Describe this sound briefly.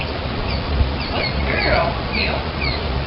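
Birds chirping over faint outdoor background noise.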